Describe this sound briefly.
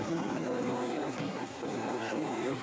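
Ford Mustang doing a burnout: the engine revs up and falls back again and again, over the hiss and squeal of spinning rear tyres. A few sharp cracks come through.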